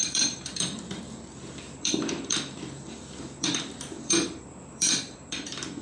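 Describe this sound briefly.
Steel combination spanner clinking against a Honda CD motorcycle front fork tube as it is turned and repositioned on the fork's top fitting: a series of sharp metallic clinks at irregular intervals.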